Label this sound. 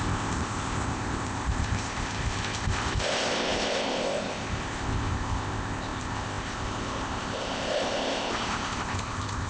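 sprinkler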